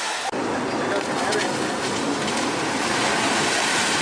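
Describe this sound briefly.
Breaking shore waves and wash rushing steadily.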